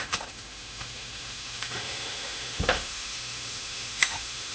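Minced garlic sizzling in a hot skillet, the sizzle building as the garlic goes in. A few light clicks and a thump about three seconds in.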